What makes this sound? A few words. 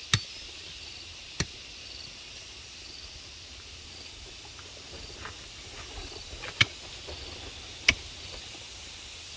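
insects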